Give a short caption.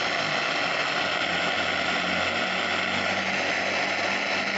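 Steady hiss of hydrogen gas jetting from a brass nozzle and burning with an invisible flame, fed at high pressure from a home-made hydrogen generator.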